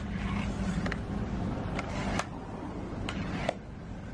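Long metal spatulas knocking and scraping against a large wok while stirring a thick curry filling, about six sharp clinks over a steady low hum.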